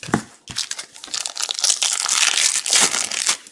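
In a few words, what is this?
pack wrapper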